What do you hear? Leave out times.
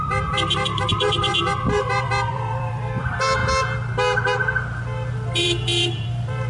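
A procession of passing cars honking their horns, many short toots in quick runs, with a siren sweeping up and down now and then over the steady rumble of the engines.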